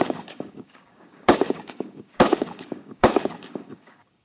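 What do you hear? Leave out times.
Handgun shots.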